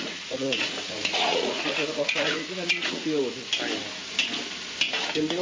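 Food sizzling in hot oil in a pan while a metal ladle stirs it, clicking and scraping against the pan about every half second.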